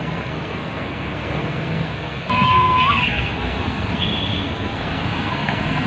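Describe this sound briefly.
Outdoor town ambience: a steady low rumble of road traffic.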